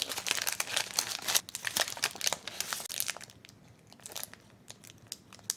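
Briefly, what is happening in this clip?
Paper and clear plastic wrapping crinkling and rustling as a wrapped candy is unwrapped by hand.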